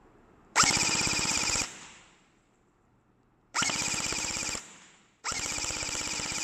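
Lehui Kriss Vector V2 electric gel blaster firing three full-auto bursts of about a second each, its gearbox cycling at about 16 rounds per second.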